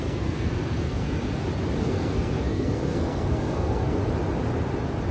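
Rough winter surf breaking in a steady low roar, with wind buffeting the microphone.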